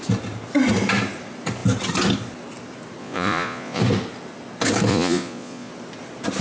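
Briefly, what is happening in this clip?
Cardboard box and rolls of contact paper being handled on a wooden cabinet shelf: a string of short knocks and rustles, about ten, with quiet gaps between.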